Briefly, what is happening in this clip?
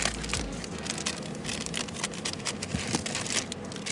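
Plastic packaging being handled and opened.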